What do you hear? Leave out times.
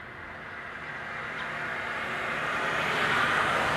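A motor vehicle passing.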